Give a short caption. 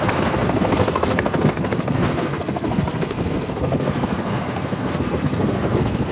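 Dog sled runners hiss over packed snow, with wind on the microphone.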